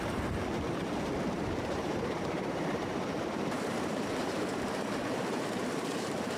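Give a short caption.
Military transport rotorcraft running close by on the ground, a steady loud drone of rotors and turbine engines mixed with the rush of rotor wash.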